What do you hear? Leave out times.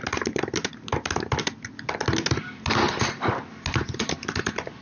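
Typing on a computer keyboard.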